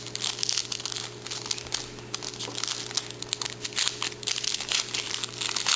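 Rustling and crackling of trading cards being flipped through by hand, with many quick, sharp slides and crinkles.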